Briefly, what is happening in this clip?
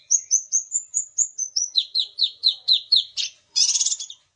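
A kinoi songbird singing in full voice.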